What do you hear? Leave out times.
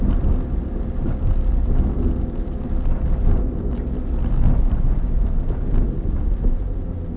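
Camper van cab noise while driving on a wet road: a low rumble of engine and tyres with a steady engine drone.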